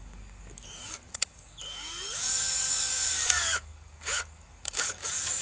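Cordless drill drilling holes in aluminum coil tubing: it spins up with a rising whine and runs steadily for about a second and a half. It then gives a few short blips and another brief run near the end.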